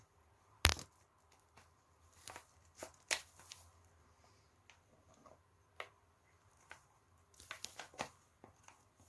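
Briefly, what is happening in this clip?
A drinking glass knocking and tapping against a mixing bowl as flour is tipped out of it: scattered faint clicks.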